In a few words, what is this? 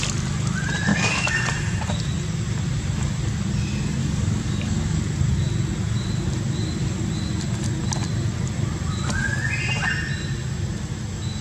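animal call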